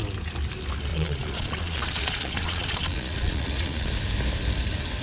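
Breaded oysters deep-frying in hot oil, a steady sizzle. About two and a half seconds in it changes to the sizzle of scallops cooking in butter and soy sauce in their shells on a grill over open flame.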